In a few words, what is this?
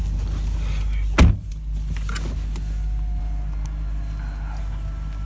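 car door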